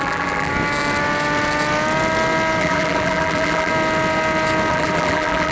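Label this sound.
RC plane motor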